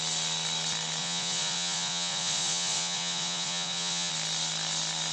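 Handheld chop saw cutting through a concrete pipe with water fed to the blade to suppress silica dust. The saw holds a steady engine note under a dense grinding hiss.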